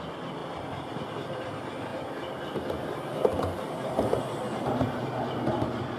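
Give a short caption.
Model Class 47 diesel locomotive running slowly on the layout: a steady electric motor hum with the wheels clicking over the rail joints.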